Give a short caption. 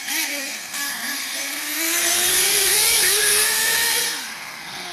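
Small nitro glow engines of RC monster trucks revving up and down as they are driven, a high buzzing whine that keeps rising and falling in pitch.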